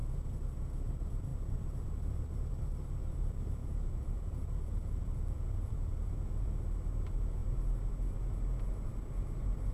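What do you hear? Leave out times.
A car driving at low speed, heard from inside the cabin: a steady low rumble of engine and tyres on pavement, with a thin steady high whine running under it.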